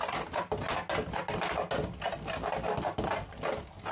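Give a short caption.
Beyblade Burst Dusk Balkesh top spinning in a plastic stadium, a fast, irregular clatter of clicks over a low whirr as it skitters around the bowl, moving around a lot.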